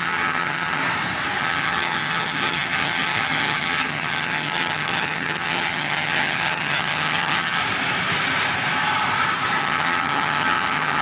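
Miniature amusement-park train running steadily, heard from aboard: an even engine and wheel rumble with a faint steady whine above it.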